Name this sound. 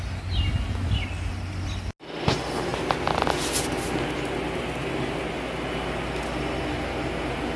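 ambience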